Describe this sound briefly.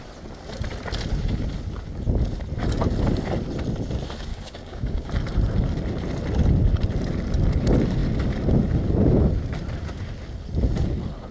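Mountain bike descending a dirt trail at speed: wind buffets the helmet-mounted action-camera microphone, rising and falling in waves, while the tyres roll over dirt and roots and the bike rattles with scattered sharp clicks and knocks over bumps.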